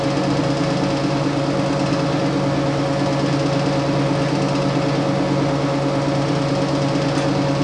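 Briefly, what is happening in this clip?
Stepper motors of a CNC-converted RF-45-clone mill-drill whining as they drive the table through a program.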